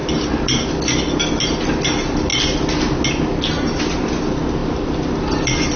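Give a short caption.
Forks clinking and scraping against dinner plates in short, irregular clicks.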